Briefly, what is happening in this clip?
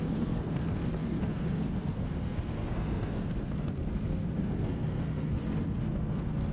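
Honda Shadow's V-twin engine running at a steady cruising speed, holding one steady pitch, under wind rushing over the helmet-mounted GoPro's microphone.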